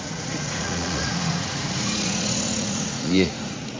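A steady low drone with a hiss over it, swelling a little in the middle and easing near the end, with no clear clicks or knocks.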